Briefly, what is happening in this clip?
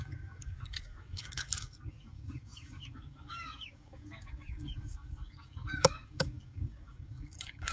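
Chickens clucking and calling in short scattered bursts.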